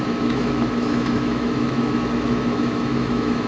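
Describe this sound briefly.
A steady mechanical hum with a low droning tone and no sudden events.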